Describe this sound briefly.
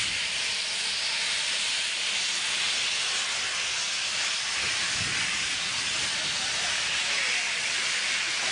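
Steam tank locomotive blowing steam from its open cylinder drain cocks as it pulls away.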